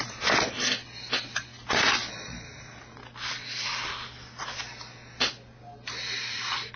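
Paper and card handled close to the microphone: sharp rustles and knocks, the loudest about half a second and two seconds in, then a couple of short, soft hissy sounds over a faint steady low hum.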